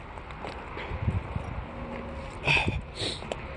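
Footsteps on gravel as someone walks, with faint scuffs and one short, louder sound about two and a half seconds in.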